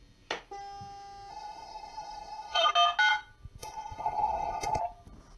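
Fire reporting device automatically placing an emergency call through a test exchange: a click as the line is seized, a steady dial tone for about two seconds, then three loud DTMF tones as it dials 119. Near the end a warbling telephone ring sounds briefly, the call arriving at the exchange's desk phone.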